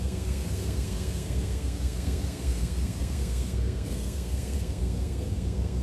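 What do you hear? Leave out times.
Steady rush of air with a low hum from a paint booth's ventilation fans, unchanging throughout.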